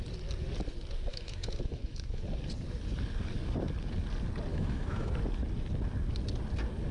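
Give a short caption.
Wind buffeting the microphone of a mountain bike rider's action camera while riding at speed, with scattered short clicks and knocks from the bike.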